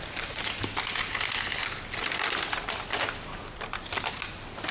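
Sheets of paper rustling as they are handled and handed over: a string of short crackly rustles, loudest about halfway through.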